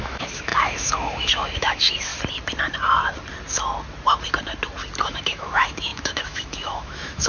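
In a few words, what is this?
whisper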